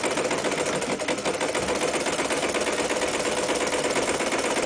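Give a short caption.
Restored old electric sewing machine running at a fast, even stitch rate, sewing through several thick layers of denim.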